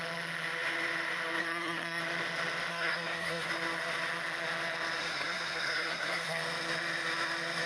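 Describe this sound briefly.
Pressure washer running steadily, its water jet blasting pine needles and debris out of a metal roof gutter.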